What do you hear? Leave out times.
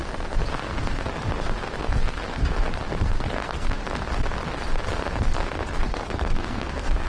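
Heavy rain falling steadily, with a dense stream of close, sharp drop impacts on surfaces.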